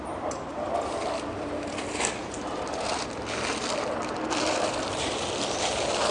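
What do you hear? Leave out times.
Outdoor city background noise, a steady hum of distant traffic, with scattered light crackles and clicks.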